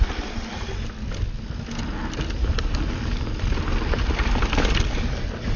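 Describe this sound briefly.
Santa Cruz Hightower mountain bike riding fast down a dirt singletrack: tyres rolling over dirt and roots, the bike rattling over bumps, and wind rumbling on the camera's microphone.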